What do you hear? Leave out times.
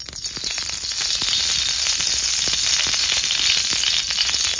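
Cooking oil poured from a small glass bottle onto an empty iron tawa.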